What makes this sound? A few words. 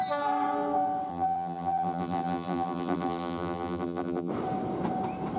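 passing train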